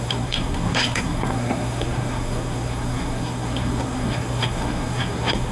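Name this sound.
screws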